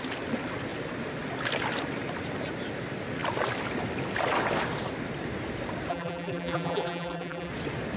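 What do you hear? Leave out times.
Steady rush of a shallow river running over gravel.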